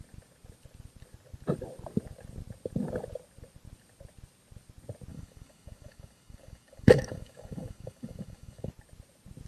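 Underwater sound of a steady scatter of small clicks and low rumbles, with one sharp, loud snap about six and a half seconds in as a band-powered speargun fires.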